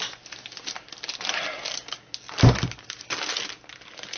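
Clear plastic packaging bags crinkling as they are handled, with one short, low thump a little past halfway.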